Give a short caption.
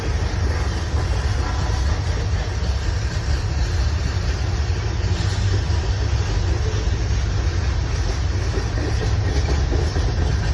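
CSX freight train's container flatcars rolling past: a steady, heavy rumble of steel wheels on the rails.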